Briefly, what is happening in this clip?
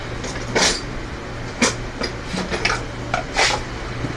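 A sharp click.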